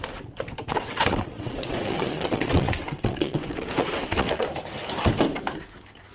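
Cardboard box being tipped and handled while a plastic-wrapped wooden toilet seat slides out of it: rustling and scraping of cardboard and plastic wrap with many small knocks, and a sharper knock near the end.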